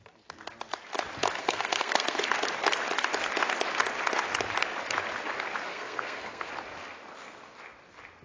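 Audience applause: many people clapping, starting about half a second in, swelling quickly, then dying away over the last few seconds.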